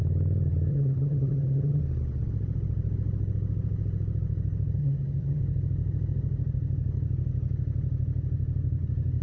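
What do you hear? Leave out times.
Yamaha MT-07's parallel-twin engine heard from the rider's seat, running at low revs in slow traffic.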